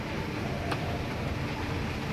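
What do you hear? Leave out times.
Steady low rumble of an intercity bus's engine and tyres on a wet highway, heard inside the cabin, with scattered light ticks.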